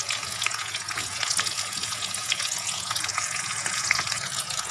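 Bitter gourd chops stuffed with mashed potato deep-frying in hot mustard oil in a kadai on a low flame: a steady sizzling hiss with many small crackles and pops.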